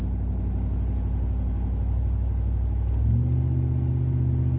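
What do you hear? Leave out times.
Pickup truck's exhaust note through an 8-inch Cherry Bomb glasspack, with the catalytic converters still in place, giving a low, steady drone while cruising at about 35 mph with the window down.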